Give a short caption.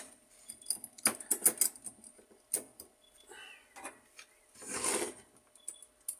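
Irregular clicks, knocks and light rattles of plastic and metal parts of an HP LaserJet 1300 fuser assembly being handled and fitted together, with a few short scraping sounds.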